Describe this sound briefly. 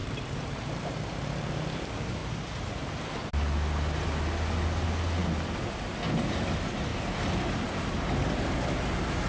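Heavy rain pouring onto a wet road, a dense steady hiss, while diesel trucks drive past.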